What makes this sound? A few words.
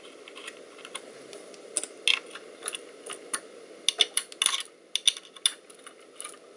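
hand tools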